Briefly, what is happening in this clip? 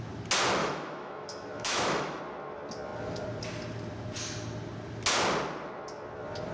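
Three 9mm pistol shots from a Glock semi-automatic handgun.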